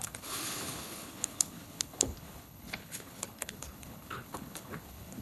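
Scattered sharp clicks and knocks of handling and movement in a small room, with a short rustle about half a second in and the loudest knock about two seconds in.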